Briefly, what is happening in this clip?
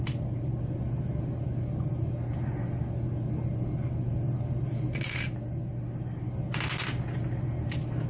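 Small metallic clicks and clinks of a brass Abus padlock core and its parts (plug, shim, pins) being handled and fitted back together. The clicks come singly and scattered.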